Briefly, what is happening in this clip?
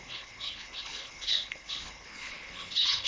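Zebra finches calling: short, nasal, beeping calls repeated in quick runs, with a few louder single calls.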